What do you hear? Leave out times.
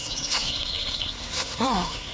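Meadow ambience: a steady high insect tone and bursts of rapid bird trills.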